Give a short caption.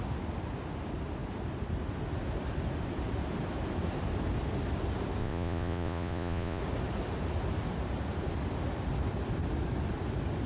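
Ocean surf breaking, a steady even rush of noise with no single crash standing out.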